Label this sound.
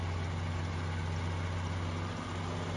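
tractor engine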